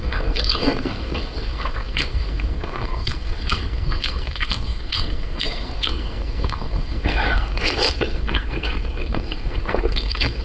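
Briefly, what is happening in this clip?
Close-miked eating of soft braised pork brain: wet chewing, lip smacks and many small irregular mouth clicks, with a few longer wet sounds now and then.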